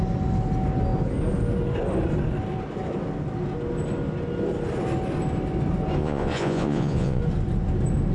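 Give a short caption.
Empty container flatcars of a freight train rolling slowly past.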